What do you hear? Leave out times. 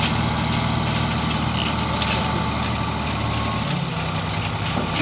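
Sonalika tractor's diesel engine running under load while its hydraulics tip the trailer to dump river sand.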